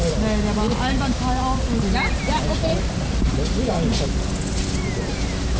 Wachendorf, Tennisplatz, Bussard
05.07.2008, 15:00
auf dem weg zur bruder-klaus kapelle.